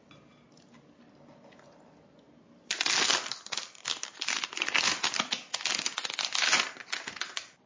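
A plastic ice-lolly wrapper crinkling loudly as it is torn open and peeled off the bar. It starts about two and a half seconds in and lasts about five seconds.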